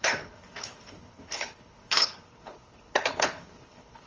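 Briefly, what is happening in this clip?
Small metal chainsaw clutch parts (clutch, sprocket and drum) clicking and clinking as they are handled and fitted onto the crankshaft by hand: irregular light clicks with a few louder knocks.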